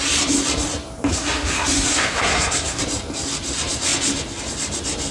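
Chalk writing on a chalkboard: a series of faint scratching and rubbing strokes as words are written out.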